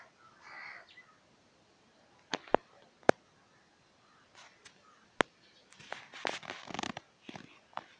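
Two harsh caws of a crow at the start, then a few sharp, loud pops spaced out over the next few seconds and a dense burst of crackling clicks about two-thirds of the way in.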